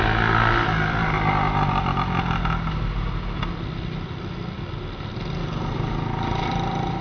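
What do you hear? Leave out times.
Motorcycle engine running while riding, over a steady rushing noise.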